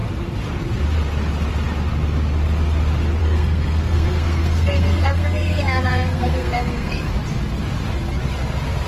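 Car cabin noise heard from the back seat: a steady low rumble of engine and tyres on a wet road with a hiss over it. A faint voice is heard briefly in the middle.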